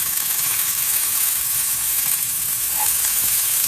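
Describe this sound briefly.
Oil sizzling in a non-stick wok as leaves, dried red chillies and garlic are stir-fried, with a plastic spatula scraping and tapping against the pan.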